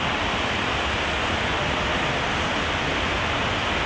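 Steady, even hiss-like rushing noise with no speech and no distinct events.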